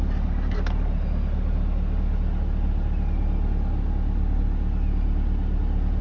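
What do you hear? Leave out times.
C8 Corvette Stingray's LT2 V8 idling steadily, a low, even hum.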